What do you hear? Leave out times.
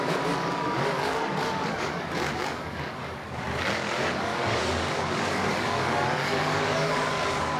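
Monster truck supercharged V8 engines running and revving during racing, loud and continuous. The engine pitch climbs and falls repeatedly as the throttle changes.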